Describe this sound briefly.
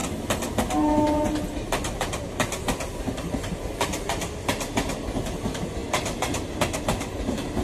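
Electric multiple-unit local train passing close by.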